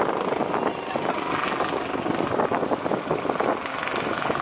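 Westland Lynx twin-turbine helicopter flying past in a display, its rotor and engine noise heard steadily.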